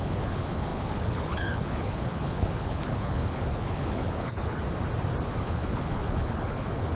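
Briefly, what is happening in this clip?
Birds chirping: a few short, high chirps over faint outdoor background noise.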